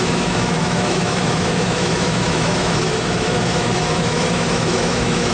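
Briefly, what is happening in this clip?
Injection molding machine running with a steady hum while its stack mold is clamped shut.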